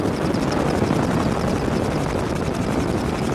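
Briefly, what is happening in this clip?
Bell 47 helicopter's engine and rotor, heard from on board in low flight: a loud, steady, dense beating drone.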